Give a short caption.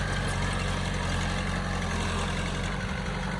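Komatsu D20P bulldozer's diesel engine running steadily. Its loudness shifts abruptly up and down several times.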